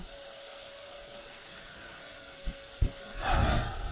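A man's sung note into a close handheld microphone ends at the start. A faint steady tone follows, with two short handling knocks about three seconds in and a breathy rush into the microphone near the end.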